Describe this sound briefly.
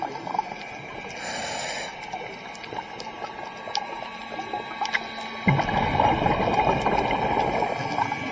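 Scuba diver breathing through a regulator underwater.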